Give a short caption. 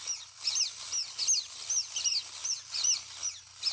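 1950s MM Japan tin wind-up Mechanical Accordion Bear toy running.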